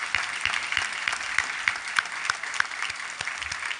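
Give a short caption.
Audience applauding.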